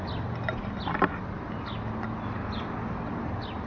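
A songbird repeating a short, high, down-slurred chirp about once a second over steady outdoor background noise, with one sharp click about a second in.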